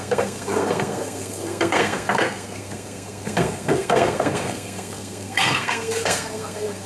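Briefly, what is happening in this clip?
Dishes, bowls and utensils clattering and clinking against each other and a stainless steel sink as they are washed by hand, in irregular knocks throughout.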